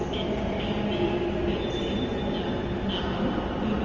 Hauptbahnhof Berlin - station walking, strolling around
Berlin Hauptbahnhof, main station, Tuesday later evening, strolling around through all layers, listening to trains of all sort, engines, people, squeaky escalators and atmospheres.
(SD702, Audio Technica BP4025)
22 February 2022, ~22:00